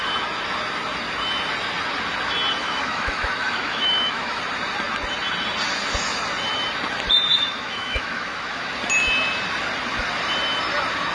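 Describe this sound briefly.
Steady city street traffic noise.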